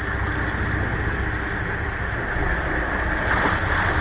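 The Cabo 40 sportfishing boat's engines running, with water churning and rushing along the hull: a steady low rumble under a wash of water noise.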